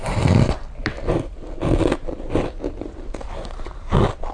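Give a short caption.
Biting and chewing matcha-powdered ice: dense, rapid crunching, bite after bite without a pause.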